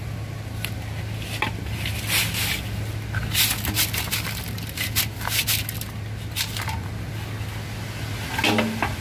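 Gritty potting mix being poured from a metal basin and scraped and pressed in by hand around a tree trunk in its pot, as a run of short sandy scrapes and crackles. A louder clunk comes near the end.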